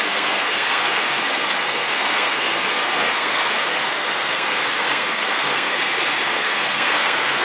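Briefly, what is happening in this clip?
Steady mechanical din of plastic bag production machinery running: a bottom-seal bag making machine and blown-film lines, an even whirring hiss with a few faint steady whines and no pauses.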